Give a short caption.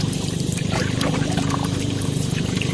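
Wooden paddle strokes in sea water.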